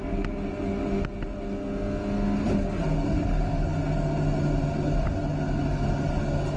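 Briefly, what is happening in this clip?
Dacia Logan Cup race car's four-cylinder engine heard from inside the cabin at racing speed, its pitch climbing steadily through the gears.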